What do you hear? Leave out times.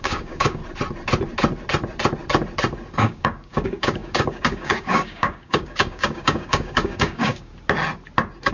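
Chef's knife cutting vegetables on a wooden cutting board.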